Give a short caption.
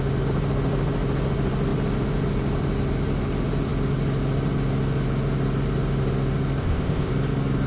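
Helicopter running steadily: a constant drone with one strong low tone and several steadier, fainter tones above it, unchanging throughout.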